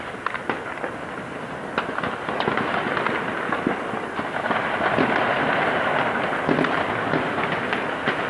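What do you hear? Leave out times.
Heavy gunfire: many irregular shots, some close together in quick bursts.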